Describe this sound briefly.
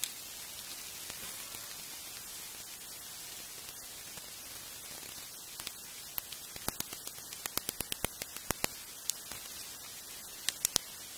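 Steady static-like hiss.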